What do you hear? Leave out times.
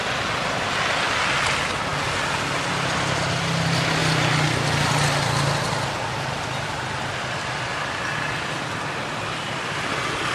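Background road traffic going by.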